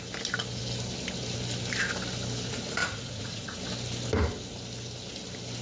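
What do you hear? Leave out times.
Eggs cracked on the rim of a glass mixing bowl: a few short sharp taps and clicks.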